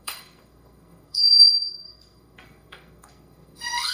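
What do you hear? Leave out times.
African grey parrot whistling.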